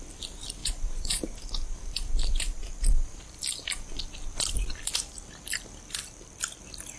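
Close-miked chewing of a mouthful of spicy fried instant noodles (Indomie Goreng Aceh): a run of irregular wet mouth clicks and smacks, loudest around the middle.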